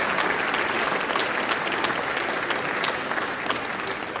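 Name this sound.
applause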